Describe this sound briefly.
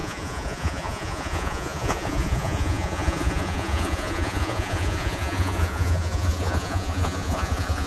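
Small mountain creek running over rocks, a steady rushing babble.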